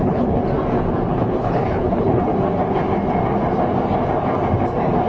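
Steady running noise of an LRT Megatren light-rail car moving along the track, heard from inside the car.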